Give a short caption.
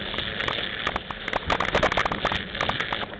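26-inch mountain bike's tyres crunching through snow while riding, a continuous crackling crunch full of sharp clicks and knocks as the bike jolts over the bumps, growing louder and easing off in waves with the pace.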